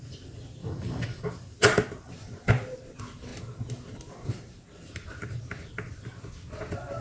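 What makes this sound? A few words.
rooster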